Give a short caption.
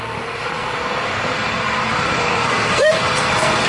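Steady street traffic noise.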